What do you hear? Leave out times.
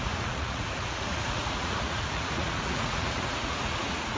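Small waves breaking and washing onto a sandy shore: a steady rushing noise, with wind rumbling on the microphone underneath.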